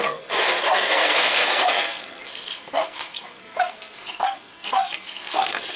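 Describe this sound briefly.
Straw rustling and scraping as a straw-lined plastic crate is shifted.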